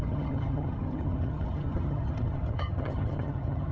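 Fired clay pots clinking: one sharp ringing clink about three quarters of the way through, then a few lighter clicks, over a steady low background rumble.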